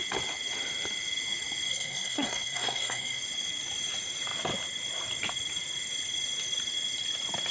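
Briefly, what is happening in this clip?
Night insect chorus: a steady, high-pitched chirring at several pitches at once, with scattered soft clicks and snaps.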